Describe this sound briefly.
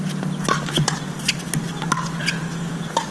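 Pickleball baseline rally: sharp, hollow pops of paddles striking the plastic ball.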